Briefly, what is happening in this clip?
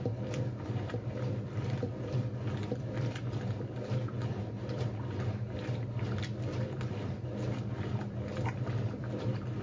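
1957 Blackstone 350 automatic washer in its wash agitation: a steady low motor-and-transmission hum under the sloshing and splashing of sudsy water and clothes in the stainless tub.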